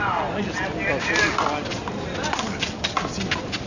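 One-wall handball rally: a run of sharp smacks as the small rubber ball is struck by gloved hands and rebounds off the concrete wall and the court surface, coming thick and fast in the second half.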